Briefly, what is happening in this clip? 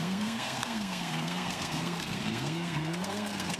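1993 Ford Ranger's V6 engine revving hard and dropping back again and again as the two-wheel-drive pickup is thrown around on dirt, with the rear tires spinning and sliding.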